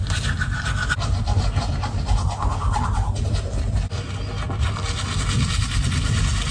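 Manual toothbrush scrubbing teeth in quick back-and-forth strokes, a steady scratchy brushing.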